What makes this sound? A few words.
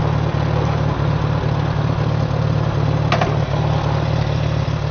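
tractor engine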